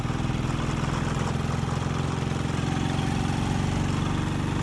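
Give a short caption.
Small motorcycle engine running steadily while riding along a concrete road.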